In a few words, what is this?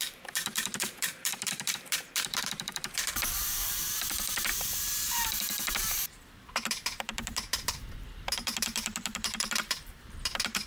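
chisel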